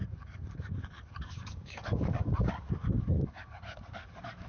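Dog panting rapidly after a run, the breaths growing louder and heavier about halfway through as it comes up close.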